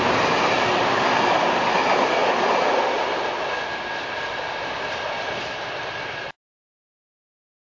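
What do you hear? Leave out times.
Locomotive-hauled train passing through the station at speed, with rumbling wheel and rail noise.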